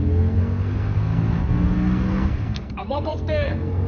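A car engine accelerating hard, its pitch climbing steadily for about two and a half seconds. In the last second, wavering higher-pitched sounds join it.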